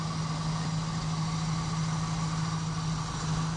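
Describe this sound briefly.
Chevrolet Camaro SS's 5.7-litre LS1 V8 idling steadily.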